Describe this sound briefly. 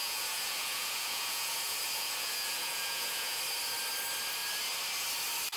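Portable jobsite table saw running and cutting through a hardwood cutting board, trimming off glued-on walnut runners. It is loud and steady.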